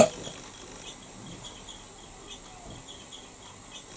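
A woman's short vocal "uh" grunt, then near silence with a few faint light ticks as a makeup pencil works at the inner corner of the eye.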